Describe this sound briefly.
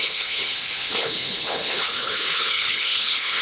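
Compressed air from a blow gun on an air hose, a loud steady hiss as it blows debris out of a fuel pump housing.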